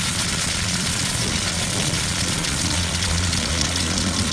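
Pork adobo with bananas sizzling in a nonstick pan on the stove: a steady fine crackle over a low hum.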